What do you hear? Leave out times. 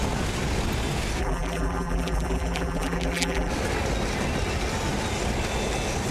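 Cab noise of a 1985 Toyota 4Runner driving a washboard dirt road: a steady low rumble with a dense, fast rattle as the truck shakes over the corrugations.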